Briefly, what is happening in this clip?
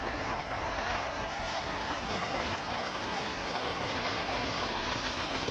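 Passenger train hauled by a ChS7 electric locomotive running through a station without stopping.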